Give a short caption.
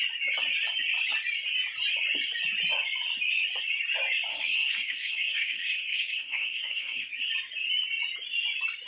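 A large flock of young goslings peeping continuously in a dense, high-pitched chorus, with scattered soft knocks underneath.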